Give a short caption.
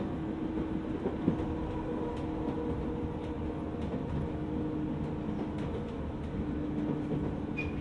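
Jōmō Electric Railway 700 series electric train (ex-Keio 3000 series) running between stations. Its wheels clack over rail joints, under a steady low hum that comes and goes.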